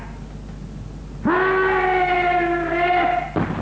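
A single voice holds one long, steady-pitched note for about two seconds, starting about one and a half seconds in. A sharp thump follows near the end.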